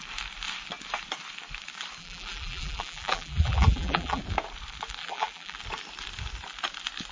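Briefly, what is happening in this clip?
Wooden spoon stirring and tossing noodles in a small metal frying pan, the Excalibur Flypan: soft scrapes and clicks of the spoon against the pan over a light sizzle from the hot pan.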